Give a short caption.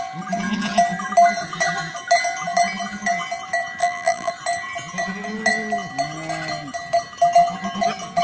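A flock of sheep and goats bleating over and over, with livestock bells ringing steadily underneath.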